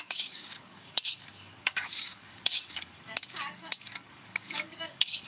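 Metal utensils clinking against metal cookware, about seven sharp ringing clinks roughly a second apart.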